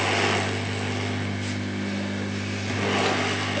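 Hot air rework station blowing on a phone circuit board to heat a soldered shield can: a faint, steady hiss of air over a low electrical hum, growing slightly louder near the end.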